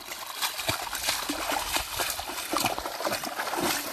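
Hand net being scooped and dragged through shallow muddy water: irregular wet splashes and sloshing.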